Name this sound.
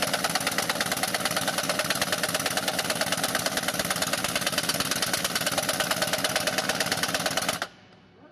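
impact wrench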